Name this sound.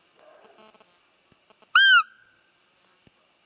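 game call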